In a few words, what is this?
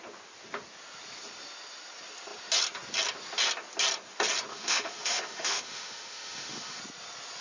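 ratchet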